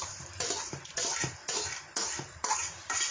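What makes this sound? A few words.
bowl scraping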